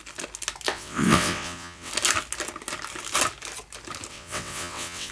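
Clear plastic packaging film crinkling and crackling in irregular bursts as it is pulled and peeled off a white plastic snap frame.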